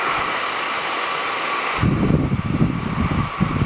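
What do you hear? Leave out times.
Handheld hair dryer running continuously with a steady airy whine.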